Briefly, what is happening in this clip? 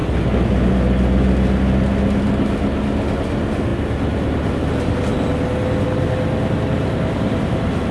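Isuzu KC-LV380L route bus's V8 engine heard from inside the cabin.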